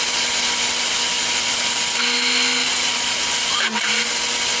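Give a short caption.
Delta benchtop belt sander running steadily, a wooden block being sanded on its belt: a constant motor hum under a dense sanding hiss.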